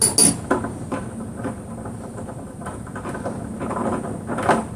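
Light metal clicks and taps from handling a spark plug socket and the old spark plug at a lawn mower engine: a sharp click about half a second in, then faint scattered clicking and rustling.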